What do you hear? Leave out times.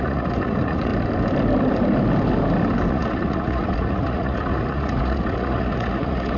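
Steady rumble of wind and road noise from a bicycle moving along a paved street.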